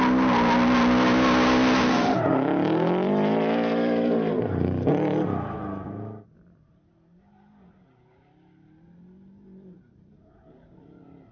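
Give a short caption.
Subaru Impreza rally car's turbocharged flat-four revving hard, its pitch swinging up and down as the car slides, with tyre skidding and loose-surface noise, heard loud from inside the car.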